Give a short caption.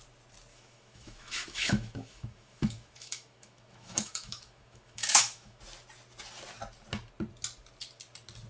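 Hands handling and opening a cardboard Panini National Treasures box: irregular knocks and taps as the box is moved and set down, and cardboard sliding and scraping as the lid comes off and the inner box is lifted out, over a low steady hum.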